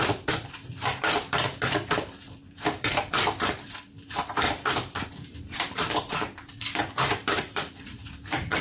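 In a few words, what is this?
cards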